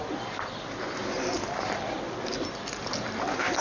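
Domestic pigeons cooing faintly.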